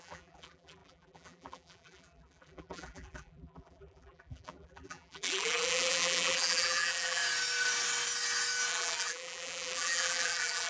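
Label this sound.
angle grinder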